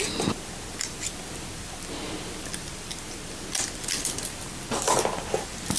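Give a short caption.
A steel jubilee watch bracelet being handled: its links clicking and rattling together, with some crinkling. The clicks come in two clusters.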